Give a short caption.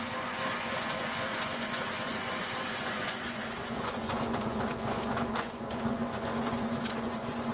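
Tractor-driven FAE stone crusher running steadily under load, its engine and rotor holding a constant pitch, with frequent knocks and rattles of gravel being crushed.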